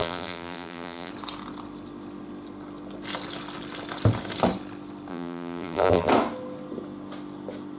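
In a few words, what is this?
pouring water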